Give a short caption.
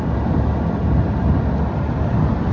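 Steady low rumble of road and wind noise inside a moving car at highway speed.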